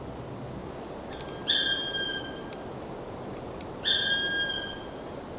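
Black woodpecker calling close by: two drawn-out, plaintive single notes about two seconds apart, each about a second long and falling slightly in pitch at the end.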